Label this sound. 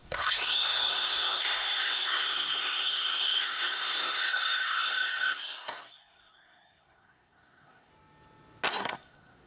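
circular saw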